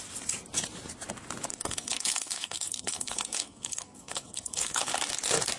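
2011 Select AFL Champions foil trading-card pack wrappers crinkling and being torn open by hand. The crackling is sparse at first and becomes dense about one and a half seconds in.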